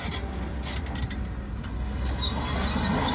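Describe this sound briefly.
Shantui crawler bulldozer's diesel engine working, with a steady metallic clatter from the tracks.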